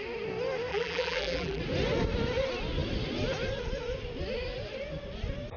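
Radio-controlled off-road buggy's motor, heard close up from a camera mounted on the car, its pitch rising and falling quickly as the throttle is worked. Near the end the sound cuts abruptly to a duller-sounding shot of the same kind of running.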